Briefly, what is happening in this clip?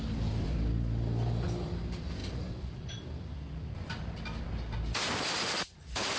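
A low machine rumble and hum runs throughout, swelling a couple of times.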